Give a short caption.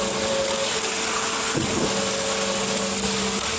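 Diesel concrete mixer pump running steadily under load, its drum discharging wet concrete through the hopper grate.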